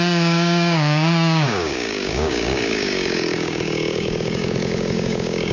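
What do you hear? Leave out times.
Stihl chainsaw cutting into the base of a rain tree trunk at full throttle, its pitch wavering slightly under load.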